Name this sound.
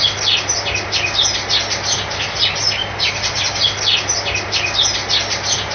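sparrow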